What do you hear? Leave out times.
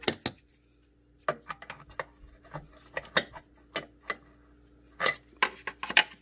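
Irregular clicks, taps and light scrapes as plastic wiring-harness clips are pried and pulled loose in a car's engine bay.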